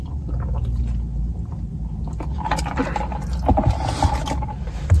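Low steady rumble in a parked car's cabin, with a few faint rustles and clicks in the middle and one dull thump near the end.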